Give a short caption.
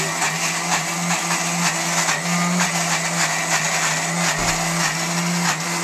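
Philips mixer grinder running steadily at speed, its motor humming as it grinds a masala of onion, cashews and whole spices in the steel jar.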